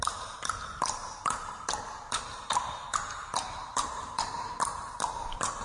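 Steady ticking, like a clock: sharp clicks at an even pace of about two and a half a second, each with a faint short ring.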